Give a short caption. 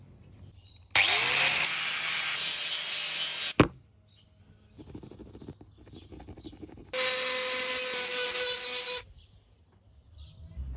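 Power tools working wood in four short bursts.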